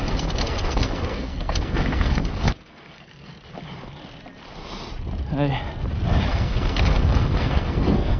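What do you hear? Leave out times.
Mountain bike riding fast down a loose dirt trail, heard from a handlebar or helmet camera: dense rushing noise of wind on the microphone, tyres on gravel and the bike rattling over bumps.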